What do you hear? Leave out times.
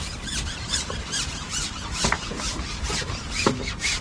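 Long fishing pole being shipped by hand.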